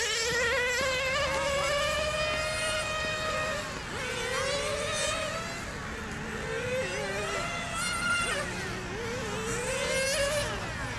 Floodway, New Taipei City - Remote control car
Remote control car, Zoom H4n+Rode NT4
New Taipei City, Taiwan, 12 February 2012